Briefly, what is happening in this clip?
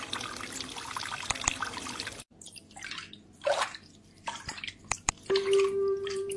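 Water running and splashing in a sink as a kitten is bathed, first a steady pour.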